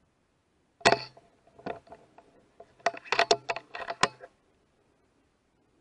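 Close, sharp metallic clicking and clinking handling noise at the rifle and scope: a quick cluster about half a second in, then a faster run of clicks from about two and a half to four seconds in.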